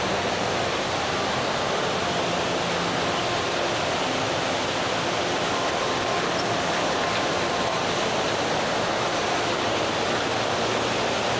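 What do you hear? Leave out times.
Steady rush of running water, an even hiss and roar that holds at one level.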